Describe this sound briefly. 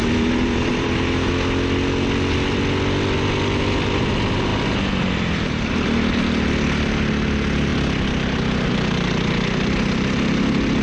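Briggs & Stratton LO206 single-cylinder four-stroke kart engine at racing speed, heard onboard.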